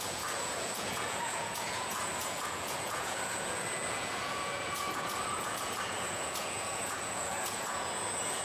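Car body welding-line machinery running: a steady mechanical din with a thin, constant high whine, short rising-and-falling whines and frequent sharp clicks and clacks as robots and clamping fixtures move and close on the steel parts.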